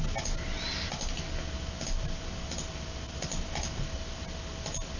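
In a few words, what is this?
computer mouse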